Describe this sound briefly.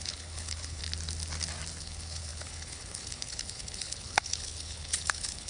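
Bacon sizzling in a small titanium frying pan over a titanium wood-burning gasifier stove, a steady hiss with the twig fire underneath crackling in many small sharp pops.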